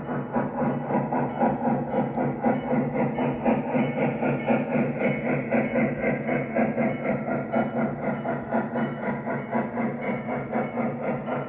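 Lionel JLC 5.0 onboard sound system of a model C&O 2-6-6-6 Allegheny steam locomotive playing steam chuffing in a steady, quick rhythm of about five chuffs a second as the engine backs up.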